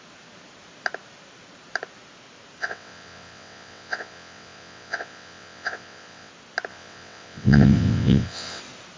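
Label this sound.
computer mouse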